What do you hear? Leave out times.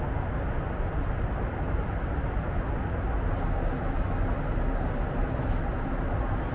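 Steady cabin noise inside a Boeing 737 MAX 8 at cruise: an even, low rush of airflow and engine noise with no change in pitch.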